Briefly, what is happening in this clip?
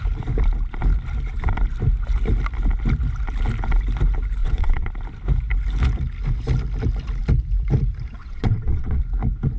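Lake water slapping and splashing against the nose of a stand-up paddleboard as it is paddled through light chop, heard close up at the waterline with a heavy low rumble of water and wind.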